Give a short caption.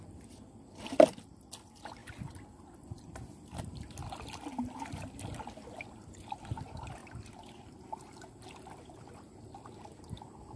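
Water sloshing and trickling around a small boat, with a few sharp knocks.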